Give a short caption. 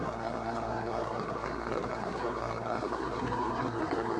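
Aircraft engine drone heard from inside the cabin at the open jump door, steady and unchanging, mixed with the rush of air past the doorway.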